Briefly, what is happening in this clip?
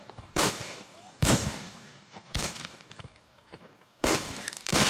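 Double Play 6-inch double-break banger canister shells fired from a mortar tube and bursting overhead: a string of about ten sharp, very loud bangs, each trailing off in an echo.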